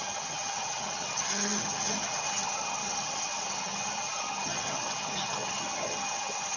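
Prusa Mendel i2 3D printer running a print: its stepper motors buzz in short tones that keep changing pitch as the print head moves, over a steady mechanical whir. The sound is a little louder about one and a half seconds in.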